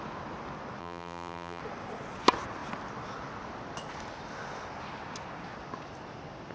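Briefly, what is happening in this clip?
A tennis ball bouncing on a hard court: a few short, sharp knocks.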